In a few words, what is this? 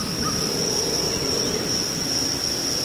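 insect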